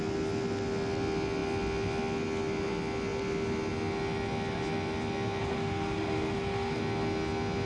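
Boeing 737-800's CFM56 jet engines at takeoff thrust, heard inside the cabin during lift-off and initial climb. A loud, steady engine sound with a strong steady hum.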